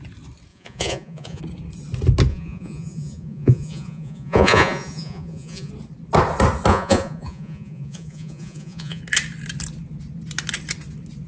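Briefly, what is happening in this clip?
A metal spoon and glass clinking and knocking against a glass mixing bowl while a thick batter is stirred and ingredients are added, with several sharp clinks.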